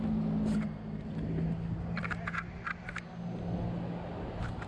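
Steady low engine hum throughout, with a few short sharp clicks: one early, a quick cluster about two seconds in, and another cluster near the end.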